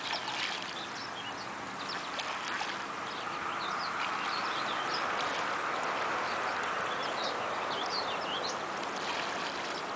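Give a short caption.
Ducks and Canada geese on open water calling now and then.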